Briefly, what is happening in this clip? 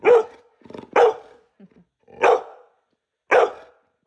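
White pit-bull-type dog barking: a quick run of three barks.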